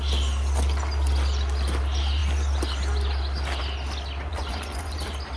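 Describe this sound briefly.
Footsteps of someone walking, with small birds chirping over and over in short falling calls, over a low steady rumble.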